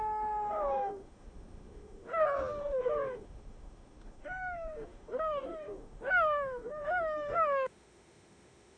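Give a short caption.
Sea lions calling.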